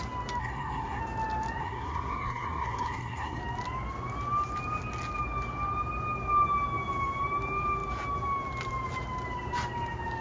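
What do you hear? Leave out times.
Emergency vehicle sirens wailing, slowly rising and falling over and over.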